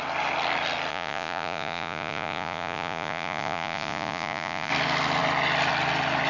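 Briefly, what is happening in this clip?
Small two-bladed helicopter's rotor and engine running steadily as it flies in low and hovers near the ground.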